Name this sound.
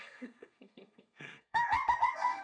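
laughter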